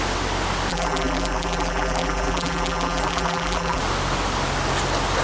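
Trout stream running over rocky riffles: a steady, even wash of water.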